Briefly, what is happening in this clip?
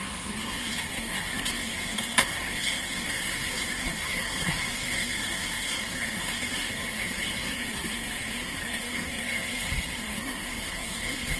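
Boat's outboard motor running steadily at trolling speed, an even drone with a constant pitch, over a low rush of water and wind. A few faint clicks are heard.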